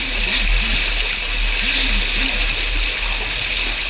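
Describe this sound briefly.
Fast shallow stream rushing over rocks: a steady hiss of white water.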